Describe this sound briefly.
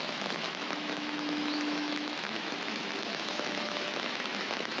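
Steady rain hissing on wet pavement, with scattered sharper drop taps and growing slightly louder.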